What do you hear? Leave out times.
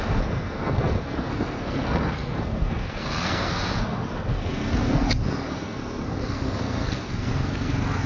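Quad bike (ATV) engine running under throttle while riding over a rough dirt track, with wind buffeting the mounted camera's microphone.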